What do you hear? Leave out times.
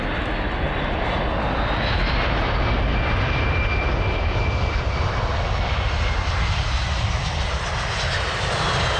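Boeing C-17 Globemaster III's four turbofan jet engines running as it lands and rolls out.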